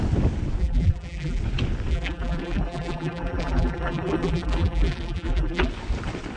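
Wind buffeting the microphone over the low rumble of an e-mountain bike rolling over rough ground, with scattered knocks and rattles.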